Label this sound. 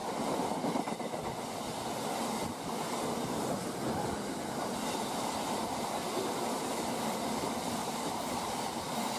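freight train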